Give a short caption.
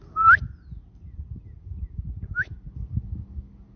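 Two short rising whistles from a person calling a dog.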